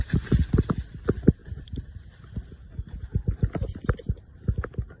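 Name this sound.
footsteps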